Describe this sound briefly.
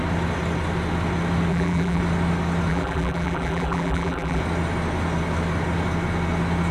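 KiHa 261 series diesel railcar idling while standing at the platform.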